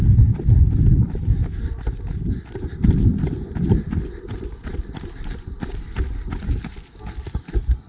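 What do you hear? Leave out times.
A trail runner's footsteps on a dirt and stone path, picked up by a handheld camera. The camera jostles and its microphone rumbles in the wind.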